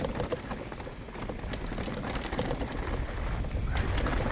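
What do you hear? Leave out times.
Mountain bike ridden fast down a rough, rocky trail: wind buffeting the microphone over the running noise of tyres on dirt and stones, with many small rattles and knocks from the bike.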